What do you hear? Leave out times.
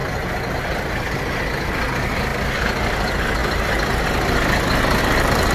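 Diesel engine of an Iveco 430 PS 6×2 tractor unit idling steadily.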